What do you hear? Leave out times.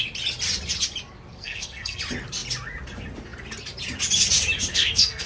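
A flock of budgerigars chattering as they feed: a dense tangle of high chirps and squawks that swells and dips in waves, with brief lulls.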